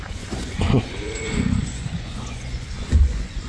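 A calf in a severe convulsive fit giving two short, weak moos, the second right at the end, with a low thump about three seconds in.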